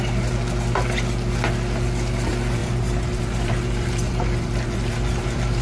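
Ground beef sizzling as it browns in a stainless steel saucepan, stirred with a wooden spoon, with two light knocks of the spoon against the pan in the first two seconds. A steady low hum runs underneath.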